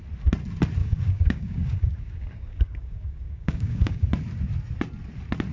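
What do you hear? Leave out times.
Aerial firework shells bursting in a rapid, continuous barrage: many sharp cracks over a steady deep booming that never lets up.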